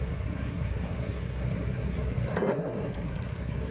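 John Deere farm tractor engine running steadily, a low even drone, with a brief louder noise about two and a half seconds in.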